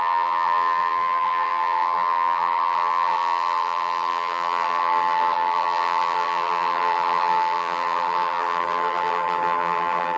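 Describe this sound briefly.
Ilyushin Il-62M's four rear-mounted Soloviev D-30KU turbofans running at low power on the ground: a steady high whine over a broad rush of jet noise.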